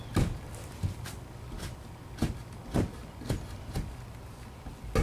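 A 2x4 tamping sand down around a wooden fence-style post in its hole: a string of dull, irregular thuds, roughly one every half second to a second, the hardest about three seconds in.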